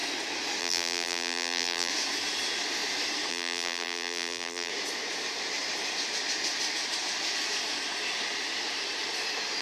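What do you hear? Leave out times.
Double-stack intermodal container cars rolling steadily past, wheels running on the rails.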